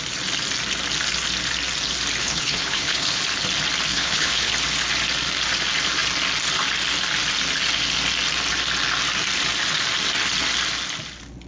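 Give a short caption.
Breaded jalapeño poppers deep-frying in hot oil in a cast-iron skillet.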